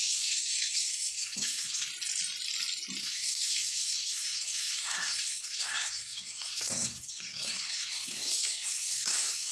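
Banana pakoras sizzling as they deep-fry in hot oil in a metal kadhai, a steady hiss of bubbling oil. A slotted steel spoon knocks sharply against the pan twice in the second half.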